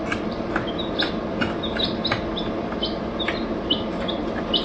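Four-day-old chicks and ducklings peeping softly: short, high, falling peeps, a few each second, with a few faint clicks among them.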